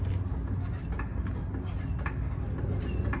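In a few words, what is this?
floor jack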